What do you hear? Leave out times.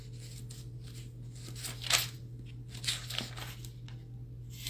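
Paper pages being leafed through and handled.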